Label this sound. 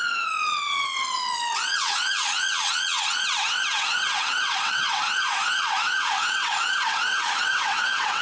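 ambulance siren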